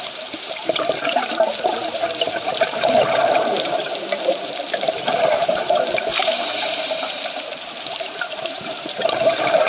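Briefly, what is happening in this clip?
Scuba diver breathing on a regulator.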